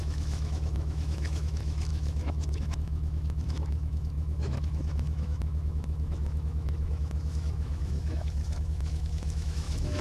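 Boat engine running steadily with a low, fast-pulsing drone, with scattered light clicks and knocks over it.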